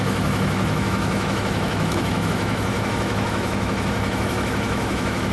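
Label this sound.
bus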